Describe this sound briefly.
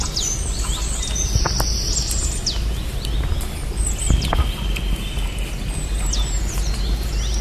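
Wood campfire crackling.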